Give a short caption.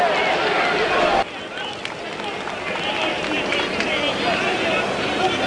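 Football stadium crowd, many voices singing and shouting together.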